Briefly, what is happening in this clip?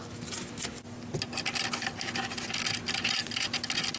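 Adjustable wrench clinking against a nut and bolt on a small steel frame as a fastener is tightened by hand, with scattered light taps and handling clicks.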